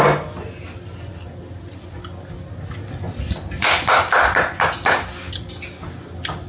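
One sharp sound right at the start, then a quick run of about six sharp smacks, about four a second, some three and a half seconds in; otherwise quiet room tone.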